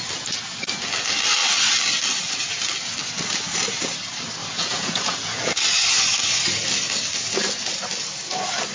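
Chicken and fish sizzling on a charcoal grill, a steady hiss that gets louder about two seconds in and again suddenly near six seconds, with a few faint clicks.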